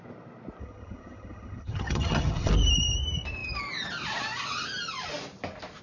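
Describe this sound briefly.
Hinged entry door of a small post office being opened.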